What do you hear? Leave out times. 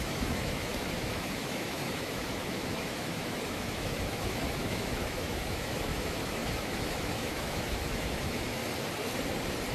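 River water rushing steadily.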